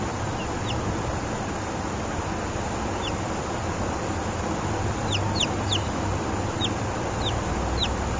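Kadaknath chick peeping: short, high, downward-sliding peeps, a few at first and then a quicker run of them from about five seconds in, over a steady hiss.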